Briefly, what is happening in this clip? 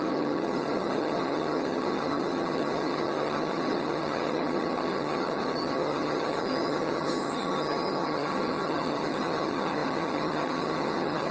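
Cabin noise of a 2001 New Flyer C40LF transit bus under way: the steady drone of its Doosan CNG engine and B400R automatic transmission with road and ventilation noise.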